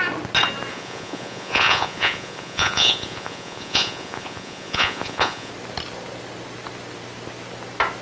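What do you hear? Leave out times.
Dishes and cutlery clinking and knocking at a meal table.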